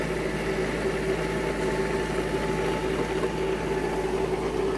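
Massey Ferguson 385 tractor's diesel engine running steadily under load, driving a rotavator that churns the soil.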